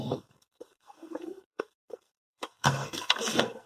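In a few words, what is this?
solder sucker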